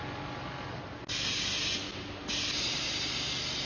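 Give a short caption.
Loud compressed-air hissing from a glass laminating machine's pneumatic pad heads over a steady machine hum.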